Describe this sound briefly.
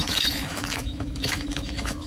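Footsteps on wet cobblestone paving: irregular steps.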